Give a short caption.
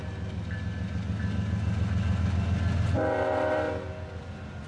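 Norfolk Southern diesel freight locomotive horn sounding for a road grade crossing: a long blast, a short one.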